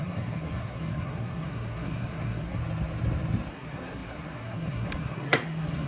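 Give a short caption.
Diesel engine of a rear-loader garbage truck running steadily at idle.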